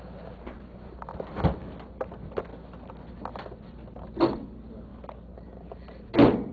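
Household doors, including a refrigerator door, knocking and thumping as they are opened and handled: a run of light knocks, then a louder thump about four and a half seconds in and the loudest one about six and a half seconds in.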